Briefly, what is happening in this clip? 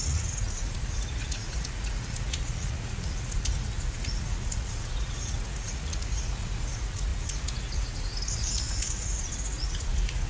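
Rain pattering, with scattered clicks of drops close by and a steady low rumble underneath.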